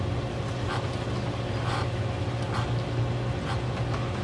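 Steady low background hum with faint scattered ticks and rustles; no landing impact is heard.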